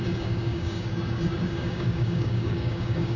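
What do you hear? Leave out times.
Steady low mechanical hum.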